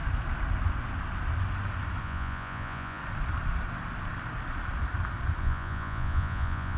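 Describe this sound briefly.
Steady outdoor background noise: a constant hiss over an uneven low rumble, with no distinct events.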